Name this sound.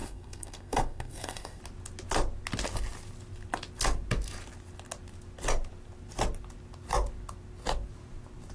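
slime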